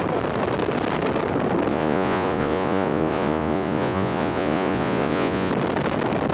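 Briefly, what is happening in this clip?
Wind buffeting the microphone on a Formula powerboat running fast, a loud steady rush with the boat's engine and water streaming past the hull underneath.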